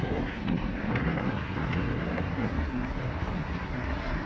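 Steady wind rushing over the microphone of a bicycle-mounted camera while riding along a paved road.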